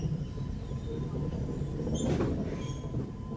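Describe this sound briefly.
Alishan Forest Railway cypress-wood passenger train running slowly on its narrow-gauge track, heard from inside the carriage. The wheels on the rail make a steady low rumble.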